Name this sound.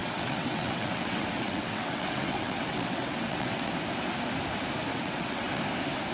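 river rapids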